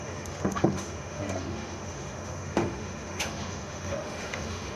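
Cooking oil dripping from a bottle into a nonstick pot: a few short drips and small knocks over a steady low hum.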